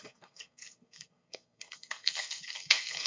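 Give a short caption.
Upper Deck Black Diamond hockey card box and pack packaging being opened by hand: a few short rustles.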